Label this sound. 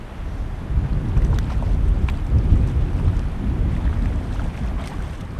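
wind noise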